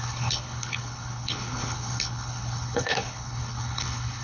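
Light clicks and taps of small objects being handled and set down on a wooden board: about six sharp ticks, the loudest a double tick about three seconds in, over a steady low hum.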